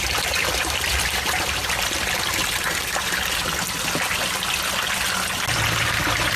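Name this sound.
pond water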